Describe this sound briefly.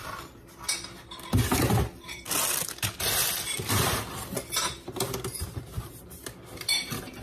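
Handling of the grinder's cardboard box and packaging on a kitchen counter: irregular knocks, scrapes and rustles.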